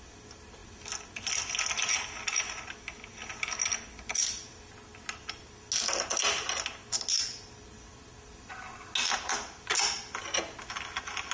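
Light metal clicking and clinking from hands handling tools and parts on an automated assembly machine's metal fixture, in four short bursts of rapid clicks.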